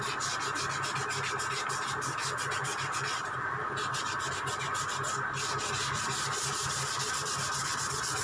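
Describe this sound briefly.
Sandpaper being rubbed by hand over a scooter body panel in steady, rapid strokes, the sanding that prepares the surface for spray paint.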